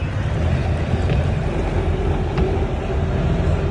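Abra boat's motor running steadily while the boat is underway, a low rumble with a faint steady hum.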